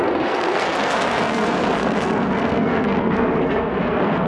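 Two F/A-18 Hornet fighter jets, each twin-engined, running at high power as the pair climbs away: loud, steady jet noise with a crackling edge.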